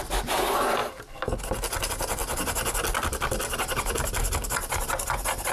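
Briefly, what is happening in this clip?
Rapid scraping and rubbing along the rim of a tray, stroke after stroke, working stuck gold leaf off the edge.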